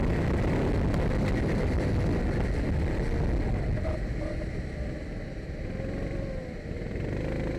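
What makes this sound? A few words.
kart engine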